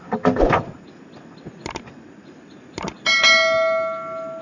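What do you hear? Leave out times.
Knocks and rustles of dry branches being carried and laid down.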